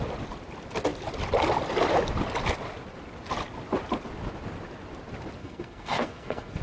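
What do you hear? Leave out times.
Wind on the microphone and sea water against a small wooden outrigger fishing boat, with a few sharp knocks and splashes.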